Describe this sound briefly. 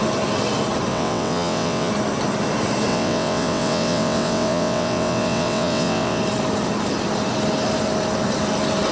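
A jet aircraft's engine running steadily: an even rushing noise with a constant whine through it.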